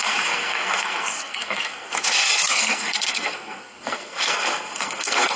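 Light clinks and clatter of a dinner plate and cutlery being handled, in two flurries of quick clicks about one and a half and about four and a half seconds in.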